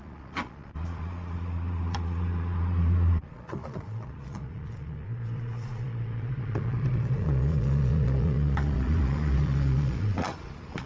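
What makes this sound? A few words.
mechanical drone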